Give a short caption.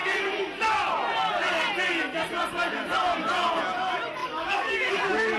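A packed crowd shouting and cheering, many voices overlapping loudly at once.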